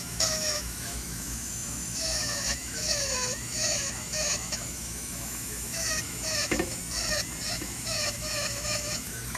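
Electric nail drill with a fine callus bit grinding dry cuticle and callus around a thumbnail in short, repeated strokes. The motor's pitch drops each time the bit presses into the skin, over a gritty hiss.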